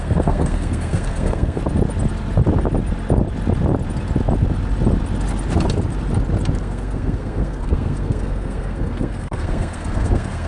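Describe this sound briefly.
An off-road 4x4's engine runs steadily while the vehicle drives over rough, rocky ground, with frequent knocks and rattles as it jolts.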